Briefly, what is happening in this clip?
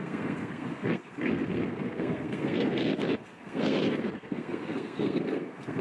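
Outdoor field sound during a lacrosse drill: wind buffeting the microphone, with indistinct voices of players calling out. A few sharp knocks stand out.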